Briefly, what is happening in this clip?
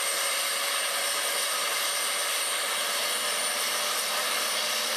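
Model helicopter turbine engine running on the ground in a CH-46 Sea Knight scale model, with its tandem rotors turning.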